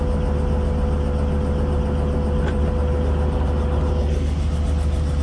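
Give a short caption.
Helicopter engine and rotor running, heard from inside the cabin: a loud, steady drone with a constant low hum and a held whine.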